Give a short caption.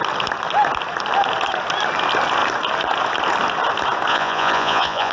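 An audience clapping steadily, dense and irregular.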